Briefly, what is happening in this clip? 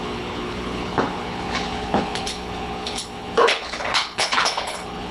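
Hard clear plastic of a green LED book light being snapped and cracked by hand as surplus pieces are broken off: a few scattered clicks.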